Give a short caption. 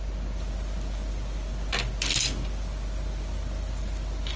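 Small plastic LEGO pieces clicking as they are pressed together and handled on a hard tabletop.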